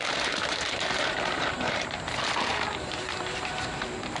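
Clear plastic bag crinkling and rustling in the hands as it is opened and a rolled tie-down strap is pulled out, loudest in the first couple of seconds.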